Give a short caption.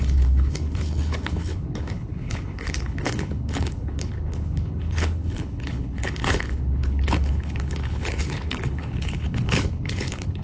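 Packaging being handled by hand: a small paper box opened and a filter unwrapped from its plastic bag, giving crinkling and rustling with many sharp clicks and taps.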